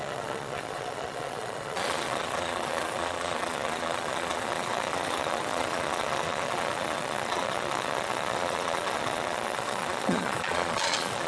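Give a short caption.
Volvo FH truck's diesel engine running steadily while the truck is manoeuvred slowly onto levelling blocks.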